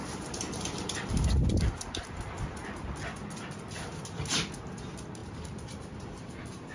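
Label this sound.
dog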